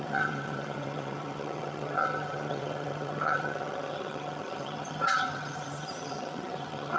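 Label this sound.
bird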